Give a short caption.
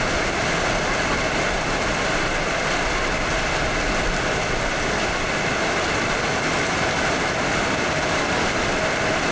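Steady noise of a Hanshin 5500 series electric train heard from the front of the train.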